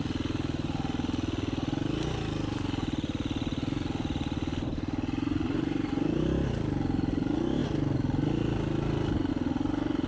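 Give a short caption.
2019 KTM 350 EXC-F dirt bike's single-cylinder four-stroke engine pulling steadily while being ridden.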